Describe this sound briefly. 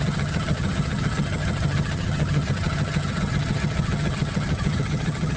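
Suzuki Marauder V-twin motorcycle engine being started after carburettor adjustments.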